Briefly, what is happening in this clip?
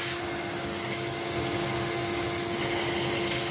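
Vacuum cleaner running, its long crevice nozzle sucking dust out of the base of an opened vacuum-cleaner motor: a steady hum with irregular scraping and rubbing as the nozzle and a brush work over the parts.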